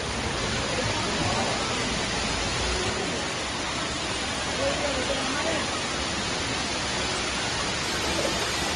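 Steady rushing of a waterfall pouring down a rock face, with faint voices of people in the background.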